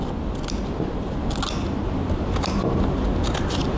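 WORKPRO W015023 8-inch stainless-steel multi-purpose scissors cutting through corrugated cardboard: about five short, crisp snips, roughly a second apart.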